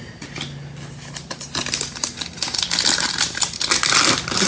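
Foil Panini Mosaic football card pack being crinkled and torn open by hand. It starts about two seconds in and gets louder toward the end.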